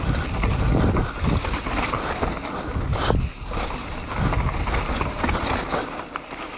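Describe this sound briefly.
Mountain bike riding down a dirt trail.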